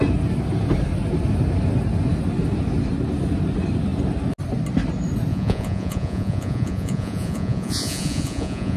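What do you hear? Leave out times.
Moving passenger train heard from an open coach door: steady rumble of wheels on rail with scattered clicks.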